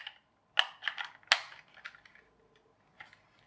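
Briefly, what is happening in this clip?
Irregular clicks and short scrapes of hard plastic being handled: AAA batteries being pressed into a toy bulldozer's battery compartment, the plastic cover clipped on and a small screwdriver working on its screw. The clicks come in small clusters with pauses between.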